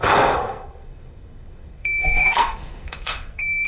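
Shot timer start beep about two seconds in, then draw clicks and the sharp click of a pistol dry-firing about a second later, and a second identical beep marking the 1.5-second par time near the end.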